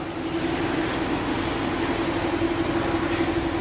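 Steady mechanical hum holding one low pitch, with an even hiss over it.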